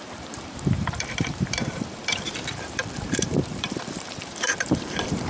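Crabs moving over rock in a shallow pool: irregular sharp clicks and ticks of hard legs and shells tapping on stone, some with a light thud. The clicks bunch up from about half a second in and thin out near the end.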